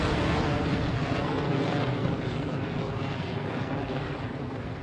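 Rocket launch roar: a sudden loud onset, then a steady deep rumble that slowly fades.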